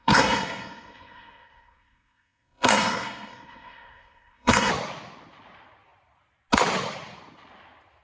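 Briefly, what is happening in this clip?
Springfield XD-M compact 9mm pistol fired at a slow, steady pace.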